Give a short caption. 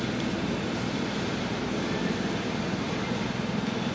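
Steady low outdoor background rumble, even throughout.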